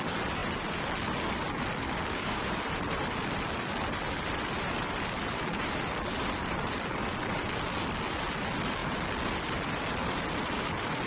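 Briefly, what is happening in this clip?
Steady rushing noise of a moving passenger train: wheels running on the rails with wind blowing past the open coach door and onto the microphone.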